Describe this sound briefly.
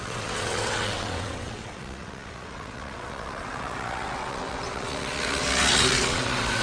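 Road traffic on a city street.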